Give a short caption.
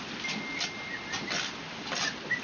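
Bricklaying at a wall: irregular sharp taps, knocks and scrapes of trowels and bricks on the wall as bricks are laid and bedded in mortar.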